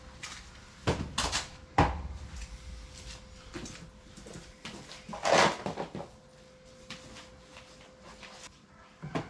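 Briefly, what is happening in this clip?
A series of knocks and bangs.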